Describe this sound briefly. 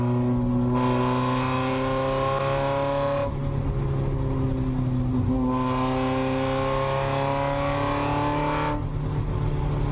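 Spec Miata's four-cylinder engine heard from inside the cockpit, held in third gear while racing.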